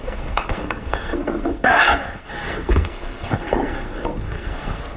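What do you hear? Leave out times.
Hard breathing from effort, with scattered light metal clinks and knocks as a pry tool works at an RTV-sealed joint on the rear wheel hub.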